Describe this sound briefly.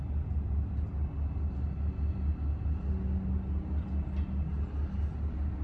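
Freight train rolling slowly through a rail yard: a steady low rumble from the diesel locomotives and cars, with a few sharp metallic clanks.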